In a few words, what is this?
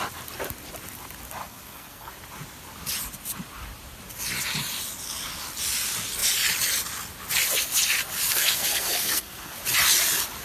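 water spray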